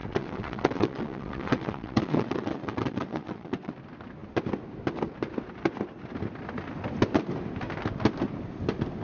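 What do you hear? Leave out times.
Aerial fireworks shells bursting in quick, overlapping booms and crackles that never let up.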